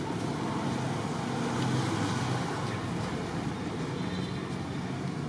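Steady low background rumble of distant motor traffic, with no distinct events.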